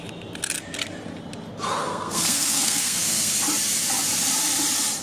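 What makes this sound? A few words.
water tap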